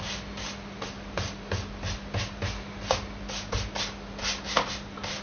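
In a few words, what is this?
paintbrush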